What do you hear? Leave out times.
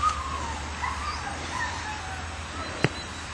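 German Shepherd puppy vocalizing during a tug game: short high yips and whines scattered through.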